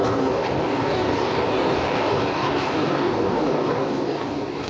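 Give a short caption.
A passing train.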